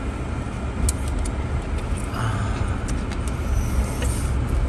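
Car interior noise while driving slowly: a steady low rumble of engine and tyres heard from inside the cabin, with a few faint scattered clicks.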